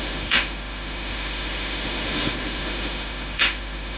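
Two sharp finger snaps about three seconds apart, picked up by a close binaural microphone, with a soft swish of hands moving between them.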